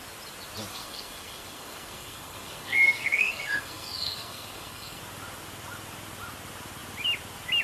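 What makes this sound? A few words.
bird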